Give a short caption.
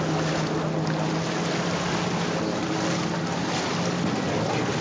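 Boat engine droning steadily under the rush of water and wind on the microphone.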